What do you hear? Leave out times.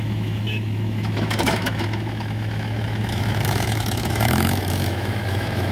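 Diesel engines of a JCB backhoe loader and a farm tractor running steadily while the backhoe dumps soil into a steel tractor trolley, with a few knocks and thuds as the loads land.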